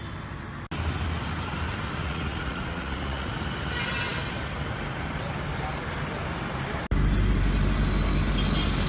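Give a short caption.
Outdoor street ambience: a steady low rumble of road traffic.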